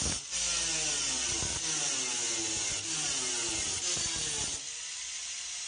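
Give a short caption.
Corded angle grinder with a metal cut-off disc cutting through the van's sheet-metal floor: a loud grinding hiss over the motor's whine, which sags and rises in pitch with the load.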